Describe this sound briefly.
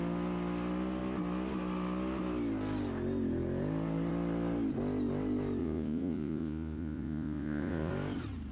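ATV engine revving.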